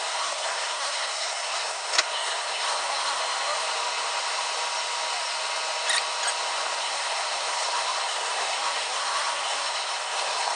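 Sped-up sound of a whole fish being wrapped in aluminium foil on a cutting board: a steady high-pitched hum with a few sharp foil crinkles and clicks.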